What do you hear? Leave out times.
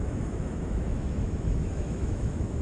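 Steady rush of ocean surf breaking on the shore, with wind buffeting the microphone.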